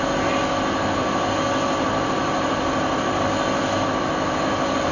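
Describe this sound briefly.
Siemens iQ300 front-loading washing machine on its spin cycle: the drum and iQdrive motor spin at a steady speed, giving an even hum with a held whine over a rushing noise.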